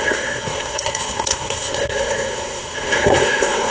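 A few small sharp metallic clicks and taps as fingers fit a washer onto the distributor's terminal stud, the loudest about one and a half seconds in and another just after three seconds.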